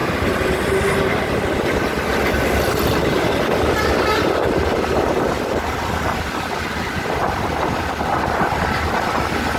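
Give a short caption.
Road vehicles driving: a tipper truck ahead and the vehicle following it, giving steady engine and road noise with a low engine hum.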